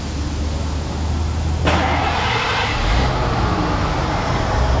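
Ford 5.0 fuel-injected V8 being started: the sound of the engine turning over comes in suddenly about two seconds in and keeps going. The fuel pressure gauge reads zero, a fuel delivery fault later put down to a weak fuel pump.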